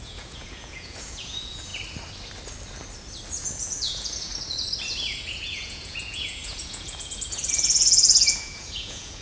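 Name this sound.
songbirds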